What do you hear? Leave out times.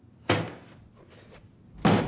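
A rolled silk scroll being handled and unrolled.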